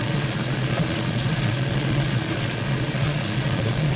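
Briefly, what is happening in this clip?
Flour-coated chicken pieces deep-frying in hot oil in a wok, a steady sizzle with a low hum underneath.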